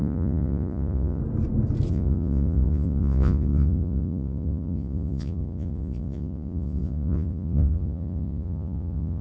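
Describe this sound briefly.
Car road noise and engine rumble while driving.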